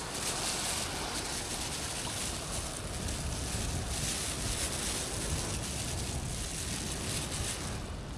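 Wind buffeting the microphone with a steady low rumble, over the wash of small waves on the shore. A plastic bag rustles and crinkles as hands dig through it, fading out near the end.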